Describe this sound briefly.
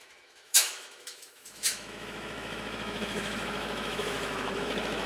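A few sharp clicks and knocks.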